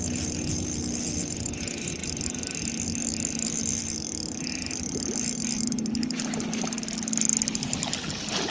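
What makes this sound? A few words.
fishing reel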